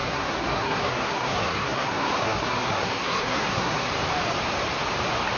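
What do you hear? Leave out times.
Steady, even wash of ocean surf breaking on a sandy beach.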